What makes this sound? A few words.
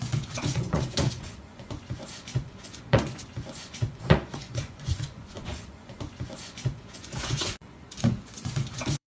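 chair tapping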